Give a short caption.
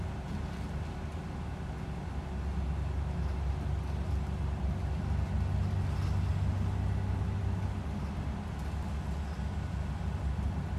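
Bus engine and drivetrain droning inside the passenger cabin: a steady low rumble with a faint whine above it, shifting in pitch a few times as the bus slows and pulls away.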